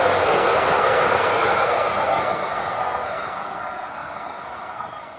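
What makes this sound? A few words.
light-rail train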